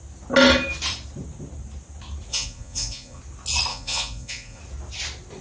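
A dog barks once about half a second in, short and loud. A few faint clicks and clinks follow.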